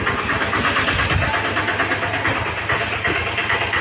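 An engine or motor running steadily, with a fast, even pulse.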